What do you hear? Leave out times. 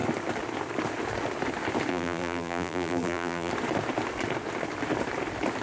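Heavy rain falling steadily: a dense, even hiss with many individual drops ticking through it.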